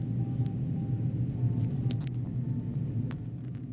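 Steady low rumble of cabin noise heard from a window seat of an Airbus A330-300 in flight: airflow over the fuselage and its two Rolls-Royce Trent 772B engines, with a few faint clicks.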